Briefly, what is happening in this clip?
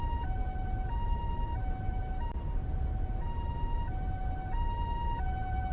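Japanese two-tone ambulance siren.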